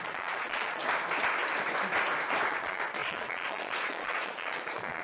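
Audience applauding, a dense run of many hands clapping that begins to die down near the end.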